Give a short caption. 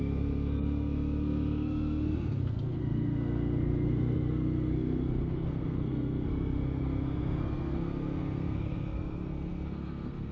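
Honda Super Dream-type motorbike's small single-cylinder four-stroke engine running under way.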